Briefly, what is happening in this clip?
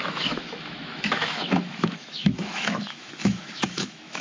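Nettles being picked by hand: irregular crisp snaps of stems and rustling of leaves.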